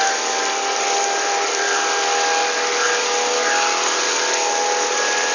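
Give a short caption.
Backpack gasoline leaf blower running hard: its small engine whines steadily over a rush of blown air, the pitch dipping briefly and climbing back a few times as the throttle is eased and opened again.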